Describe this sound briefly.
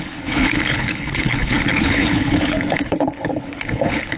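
Dry grass and stubble rustling and scraping against a shotgun-mounted camera, with irregular clicks and knocks from the gun being handled.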